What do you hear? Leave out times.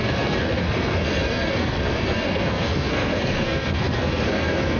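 Freight oil train of tank cars rolling past a grade crossing, a steady loud rumble and clatter of wheels on rail joints, with a few brief high squeals from the wheels.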